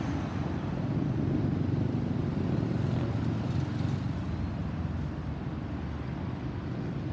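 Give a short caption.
Distant low rumble of a Boeing 737-800's CFM56-7B turbofan engines as the airliner climbs out after takeoff and passes over.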